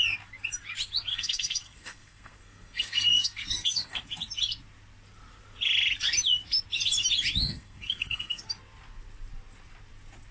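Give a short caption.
Caged European goldfinch singing.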